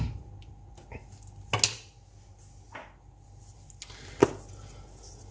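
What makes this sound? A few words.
wooden spoon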